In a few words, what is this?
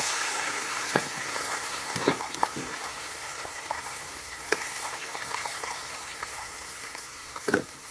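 frying chicken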